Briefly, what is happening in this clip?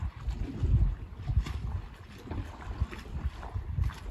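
Wind buffeting the microphone in uneven gusts.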